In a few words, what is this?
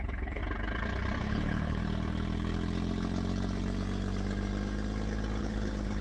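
boat engine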